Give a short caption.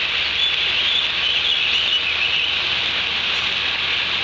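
Steady hiss of rain falling on the nest tree and foliage.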